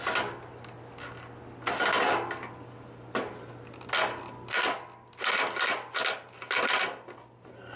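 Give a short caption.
Irregular short clacks and rattles of plastic and metal parts being handled and fastened as a headlight is fitted into a riding mower's plastic hood.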